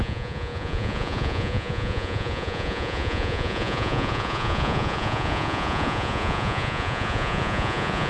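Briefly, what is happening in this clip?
Go-kart engine running at speed on track, with loud wind and road rush on the on-board camera's microphone and a faint engine pitch that comes and goes.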